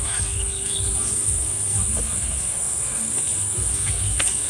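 Steady high-pitched insect chorus, with a low rumble beneath it and a single light click near the end.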